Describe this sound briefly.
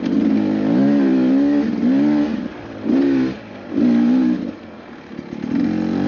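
Beta 250RR two-stroke dirt bike engine revving up and down under constant throttle changes.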